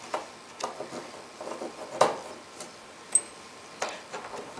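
Screwdriver working the screws out of a rack mixer's sheet-metal bottom cover: irregular light metallic clicks and ticks as the bit seats and the screws turn loose.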